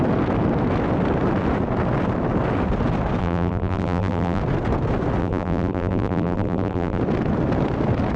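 Wind rushing over the microphone as a Phoenix 618 Pro bass boat runs across open lake water, with the boat's motor underneath. The noise is loud and steady throughout.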